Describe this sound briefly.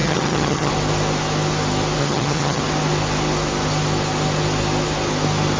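Steady electrical hum with hiss underneath, the background noise of an old lecture recording while the speaker is silent.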